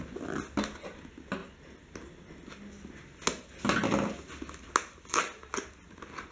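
Clear tape seal being picked at and peeled off a cardboard box flap, with irregular crackles, clicks and short scrapes of cardboard handled by hand.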